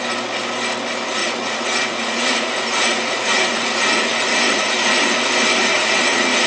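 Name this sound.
brake lathe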